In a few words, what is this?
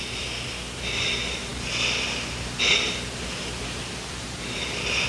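breathing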